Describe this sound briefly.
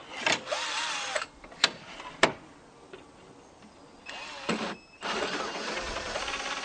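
Cordless drill running a hole saw through a boat's fibreglass hull: a few clicks and short stop-start bursts.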